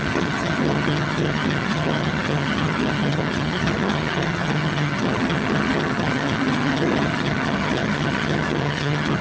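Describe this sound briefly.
Motorized Nerf N-Strike Elite Rhino-Fire double-barrel blaster firing full-auto: its flywheel motors whine steadily while foam darts are shot in a rapid, continuous stream of clicks.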